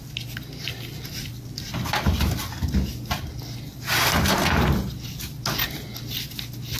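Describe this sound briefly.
Light metallic clicks and taps of hands fitting a washer and running a nut onto a motorcycle clutch hub's centre shaft.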